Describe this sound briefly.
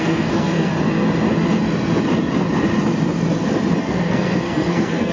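Freight cars of a mixed manifest train rolling past close by: a steady loud rumble and clatter of steel wheels on the rails, with a few steady whining tones above it.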